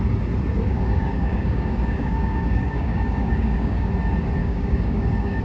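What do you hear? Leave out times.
Transperth B-series electric train running at speed, heard from inside the carriage.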